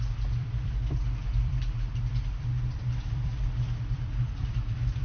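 Steady rain falling on an awning, heard as a constant low rumble with an even hiss, with a few light clicks scattered through it.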